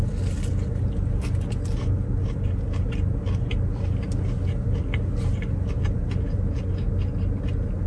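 Close-up chewing of a crispy chicken sandwich: soft crunches and little crackles of the breaded chicken, bun and lettuce, over a steady low hum in the car.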